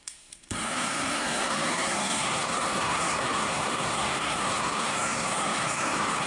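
A few sharp clicks, then a handheld propane torch lights under a second in and burns with a steady hiss, heating a steel part to expand its bore a few thousandths for a shrink fit. The torch sound cuts off suddenly near the end.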